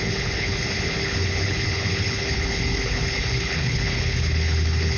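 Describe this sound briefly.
TIG welding arc burning at low current, about 55 amps, on a stainless steel pipe root pass: a steady soft hiss with a faint steady hum.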